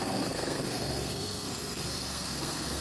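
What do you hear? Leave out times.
DeWalt 20V cordless drill boring a long drill bit through pressure-treated lumber.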